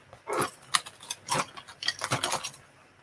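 Hand spindles and small spindle bowls clicking and knocking against each other as they are rummaged through in a basket, a scatter of light clicks that stops about two and a half seconds in.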